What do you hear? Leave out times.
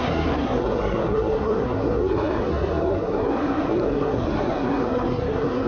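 Surly Moonlander fat bike rolling over pavement: a steady rumble of tyre and wind noise with a faint hum that drifts in pitch.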